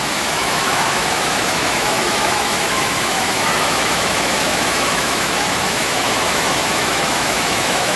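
Water pouring down in a steady curtain from an overhead water-park fountain and splashing into a shallow pool, a constant rushing.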